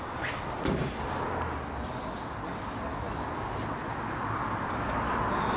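A single sharp slam about a second in, the bonnet of a Jaguar F-Pace being shut, over steady background noise.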